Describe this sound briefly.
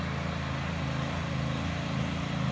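Power weeder's 7 hp petrol engine running steadily under load as its rotary tines churn through the soil.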